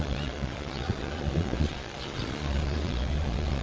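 Wind buffeting the microphone over the low, uneven hum of slow car traffic close by.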